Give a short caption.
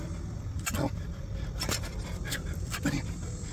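Scattered sharp metal clicks and knocks from a long-handled steel lawn plugger being driven into turf and soil and worked to lift out cores, over a low steady rumble.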